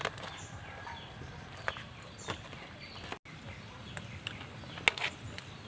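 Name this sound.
utensils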